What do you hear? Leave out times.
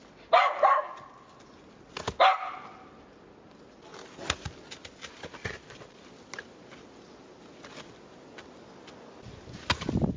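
Volcanic stones knock and scrape against each other as they are shifted and set by hand into a dry stone wall.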